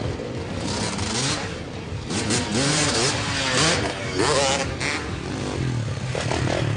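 Motocross bike engine revving hard and easing off again and again as the rider accelerates over the dirt track, its pitch rising and falling repeatedly, loudest towards the middle.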